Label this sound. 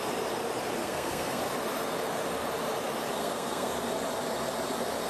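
jet aircraft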